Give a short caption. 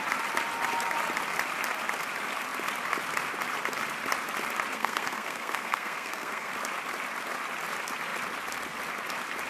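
Large theatre audience applauding steadily, heard from the balcony: a dense, even wash of many hands clapping.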